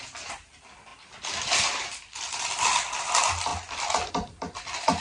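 Crunchy packaged namkeen snack being chewed: an irregular run of crisp crackles and crunches that starts after a short lull.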